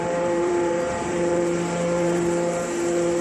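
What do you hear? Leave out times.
Hydraulic scrap-metal baler running as it compresses steel turnings: a steady motor and pump hum with a whine.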